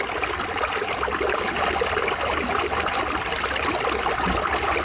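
Shallow creek trickling over rocks and fallen wood, a steady rush of running water.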